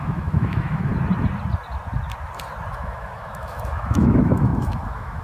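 Wind rumbling unevenly on the microphone, swelling in a stronger gust about four seconds in, with a few faint clicks.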